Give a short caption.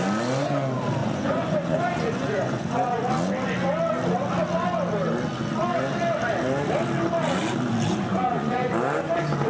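Several demolition-derby mini cars' engines running at once, revved repeatedly so the pitch keeps rising and falling, over the murmur of a crowd.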